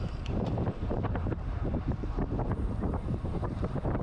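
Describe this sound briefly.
Wind buffeting the microphone of a camera mounted on a road bike being ridden at speed: a loud, steady, rumbling rush.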